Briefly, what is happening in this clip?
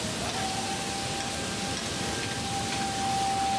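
Meat and vegetables sizzling on a hot teppanyaki griddle, a steady hiss.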